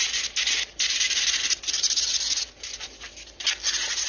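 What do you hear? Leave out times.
Emery cloth rubbed by hand back and forth along a rusty suspension shaft to polish off the rust.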